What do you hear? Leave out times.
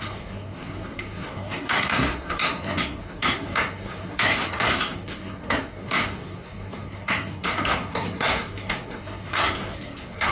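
Plastic clicks, snaps and knocks as the casing of an HP LaserJet Pro 200 Color MFP M276n laser printer is pried and worked loose by hand.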